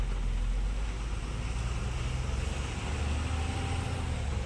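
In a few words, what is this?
truck engine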